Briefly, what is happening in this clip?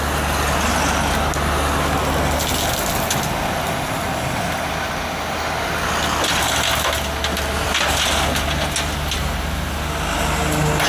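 Cat mini excavator's diesel engine running steadily as it digs, with soil and stones crunching and scraping in the bucket.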